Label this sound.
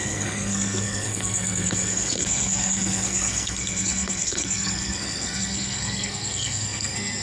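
insect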